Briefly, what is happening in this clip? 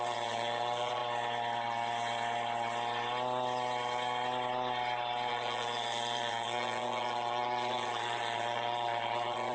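Husqvarna 390XP two-stroke chainsaw with a 28-inch bar and ripping chain, running at high revs as it rips lengthwise through a Douglas fir log.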